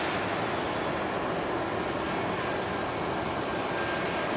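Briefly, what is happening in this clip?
Jet airliner engines: a Boeing 737 landing, its engine noise swelling as it comes over the runway and rolls out.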